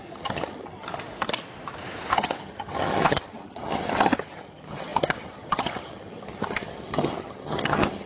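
Slalom skis carving turn after turn on hard-packed snow: a rhythmic scraping swish about once a second as the edges bite, with sharp clacks of slalom gate poles being struck.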